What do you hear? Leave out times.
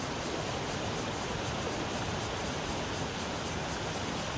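Stream water pouring over a low concrete weir, a steady, even rushing.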